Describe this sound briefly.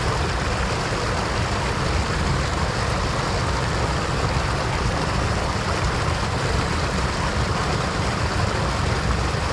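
Mountain river water rushing steadily over a small rocky cascade close by, a loud even rush with a deep rumble underneath.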